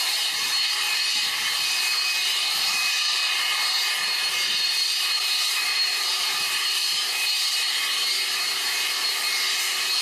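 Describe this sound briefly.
Jet-engine snow blower on a subway work train blasting snow off the tracks: a steady, loud roar with a faint high whine.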